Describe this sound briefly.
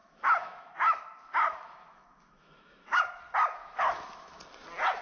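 Hunting Laikas barking at a moose they are holding at bay.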